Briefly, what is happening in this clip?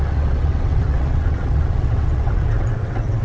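Tata 3118 truck's diesel engine droning steadily inside the cab while driving.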